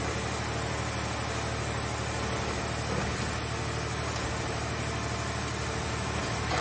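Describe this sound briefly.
Gasoline engine of a mobile hydraulic car baler running steadily while the press flattens a car shell.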